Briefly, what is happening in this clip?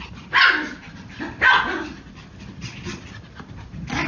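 Pomeranians barking while they chase each other in play.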